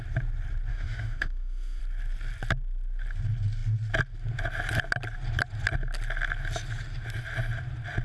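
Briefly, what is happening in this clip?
Rushing wind buffeting a GoPro camera's microphone during a fast ski run through fresh powder, with skis hissing through the snow and scattered knocks.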